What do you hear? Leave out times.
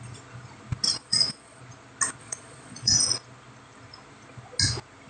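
Close-up eating sounds: chewing and wet mouth clicks, with a fork clinking against the plate a few times, in about ten short, scattered sounds.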